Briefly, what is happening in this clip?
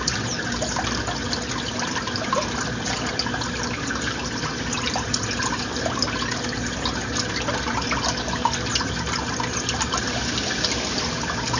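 Top-load agitator washing machine with water running steadily in the tub around a soapy load, a continuous watery rush with small crackles.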